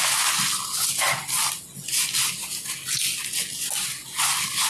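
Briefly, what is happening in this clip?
A person chewing a mouthful of burger close to the microphone.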